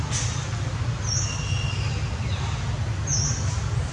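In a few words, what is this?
bird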